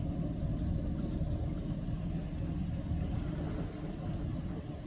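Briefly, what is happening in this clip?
Engine drone of a large container ship under way: a steady low rumble with a humming pitch, its higher hum slowly weakening.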